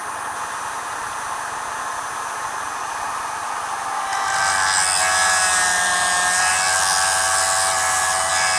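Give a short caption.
Jooltool sharpening machine running with an edge held against its spinning abrasive disc: a steady whine with a high grinding hiss.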